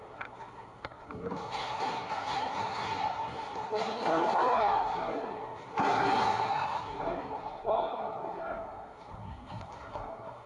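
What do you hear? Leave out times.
Airsoft guns firing indoors.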